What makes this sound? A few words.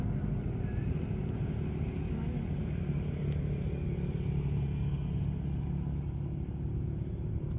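motor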